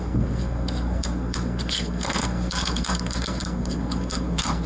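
An eyeshadow brush dabbing and scrubbing powdered chalk pastel on a paper plate and a polymer clay figure: irregular light ticks and scratchy taps, several a second, over a low steady hum.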